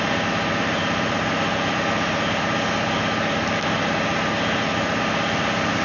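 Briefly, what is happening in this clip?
Steady hum of an Alstom NS-93 metro train's equipment while it stands at a platform.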